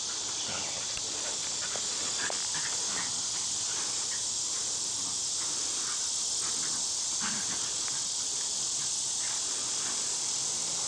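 Steady high-pitched hiss throughout, with faint scattered scuffs and ticks from dogs running and tussling on grass, and one sharp click about two seconds in.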